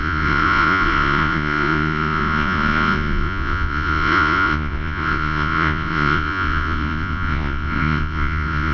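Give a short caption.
Rotax Max 125cc two-stroke kart engine at racing speed, its pitch rising as it accelerates and dropping sharply as the driver lifts for corners.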